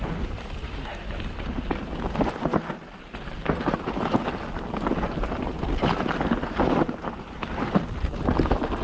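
Mountain bike descending rocky dirt singletrack: tyres crunching over stones and roots, with the bike clattering and knocking irregularly over the bumps. A steady low rumble of wind on the microphone runs underneath.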